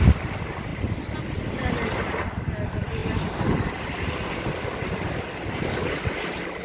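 Small sea waves washing up and breaking at a sandy shoreline, swelling every second or two, with wind buffeting the microphone.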